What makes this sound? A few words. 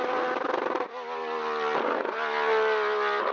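slot car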